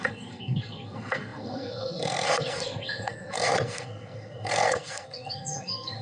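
Kitchen knife slicing an eggplant lengthwise into thin slabs on a wooden cutting board. There are two light taps, then three strokes about a second apart, each a rising swish through the flesh ending in a sharp tap on the board. Small birds chirp in the background.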